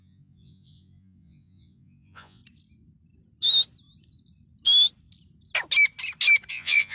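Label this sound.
grey francolin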